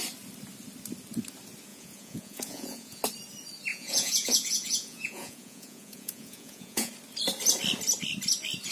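Birds chirping in two quick bursts, about three and a half and seven and a half seconds in. Under them are a few sharp knocks and the quiet pour of cooking oil into an iron kadai.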